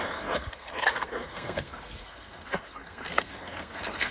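Large plastic bag rustling and crinkling in irregular bursts as inflated balloons are pulled out of it.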